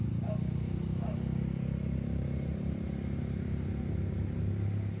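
Heavy diesel engines running with a steady low drone.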